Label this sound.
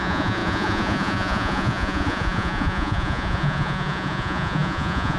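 diesel train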